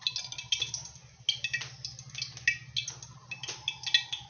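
Hands working pumpkin leaves and wet lentil paste: irregular small crackles and clicks as the paste is spread over the leaf and the leaf is folded, over a faint low hum.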